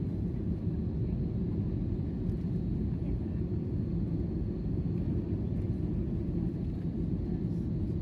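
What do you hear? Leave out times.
Cabin noise inside an Airbus A320 on final approach: a steady low rumble of engines and rushing air, with a faint steady high tone.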